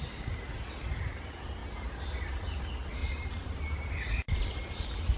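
Low, fluctuating outdoor rumble on the microphone, with faint short chirps of small birds in the background. The sound cuts out for an instant about three-quarters of the way through.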